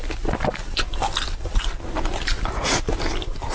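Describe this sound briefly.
Close-miked mukbang eating sounds: wet chewing, lip smacking and crunching, in a dense, irregular run of clicks, over a steady low hum.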